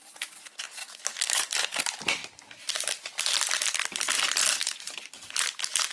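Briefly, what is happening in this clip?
A cardboard Pop Mart blind box being opened by hand.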